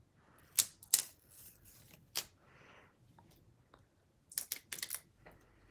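Sharp clicks and taps of small metal and plastic parts from a dismantled iPhone 3GS being handled and set down on a wooden table: a few single clicks, then a quick cluster of clicks about four seconds in.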